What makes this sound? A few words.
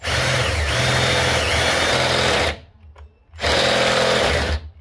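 power drill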